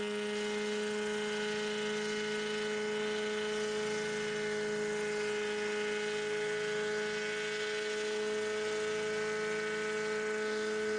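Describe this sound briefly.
Helitrike microlight helicopter with contra-rotating rotors running at hover power: a loud, steady whine with several pitches.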